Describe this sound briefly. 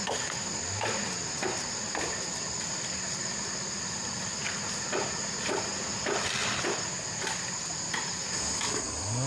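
A steady high-pitched chorus of insects runs throughout.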